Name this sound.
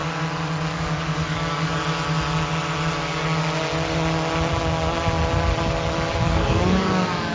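drone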